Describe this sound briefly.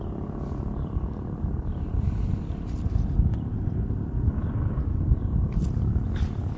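Wind rumbling on the microphone.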